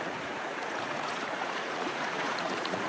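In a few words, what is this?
river rapids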